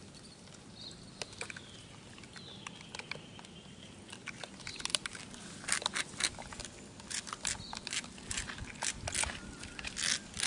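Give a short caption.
Long-tailed macaques picking scattered grain off concrete and eating it: irregular small clicks and crunches of picking and chewing, with now and then a faint high chirp.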